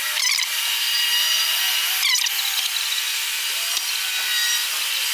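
Steady high-pitched machine whine over hiss, with short rasping scrapes about half a second in and again near two and a half seconds.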